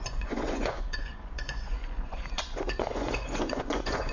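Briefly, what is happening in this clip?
Spicy noodles slurped off chopsticks in several noisy sucking draws.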